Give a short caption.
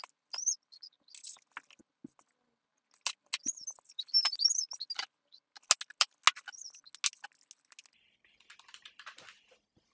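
Small tabletop handling sounds.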